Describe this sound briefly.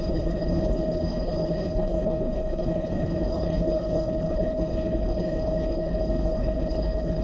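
Helicopter cabin noise in flight, heard from inside the cabin: a steady whine over a dense, loud low drone from the engine and rotor that does not change.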